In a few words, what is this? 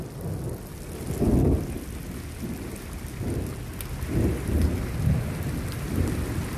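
rain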